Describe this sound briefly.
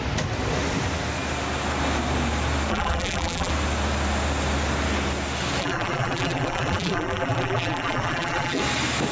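Diesel-hauled commuter train (EMD DM30AC locomotive with C3 bi-level coaches): a steady low engine drone with running rumble.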